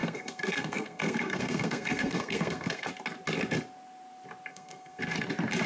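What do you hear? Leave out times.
Sparrow worm rake scraping rapidly in and out of a Security Solutions 5-pin tumbler cylinder: a fast metallic rattle of the rake over the spring-loaded pins.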